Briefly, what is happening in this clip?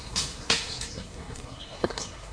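Chickens clucking and chirping, over the scrapes and knocks of a plastic spatula spreading steamed rice on a stainless steel tray.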